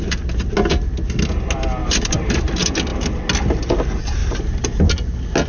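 Clicks and knocks of a fire-alarm battery box's cover being handled and lifted off, with a few sharper knocks near the end, over a steady low machinery rumble.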